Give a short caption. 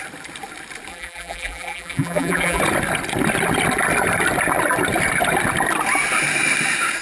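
A scuba diver's regulator breathing underwater.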